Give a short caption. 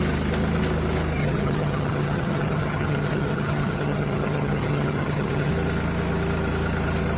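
Farm tractor engine running steadily as the tractor drives over ploughed ground.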